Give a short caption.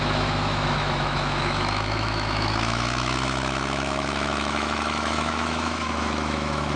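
International 1455 XL's six-cylinder turbo diesel working under ploughing load in heavy wet clay, with the deep bark of its replaced exhaust.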